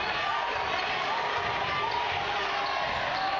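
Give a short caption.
Basketball game in a large gym: continuous crowd chatter and shouting from the bleachers.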